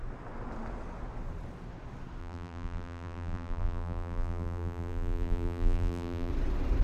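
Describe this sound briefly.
City street traffic.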